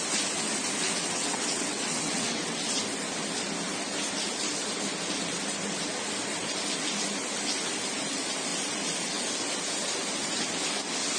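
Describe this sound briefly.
Heavy rain falling steadily onto paved paths, standing water and grass: an even, unbroken hiss of downpour.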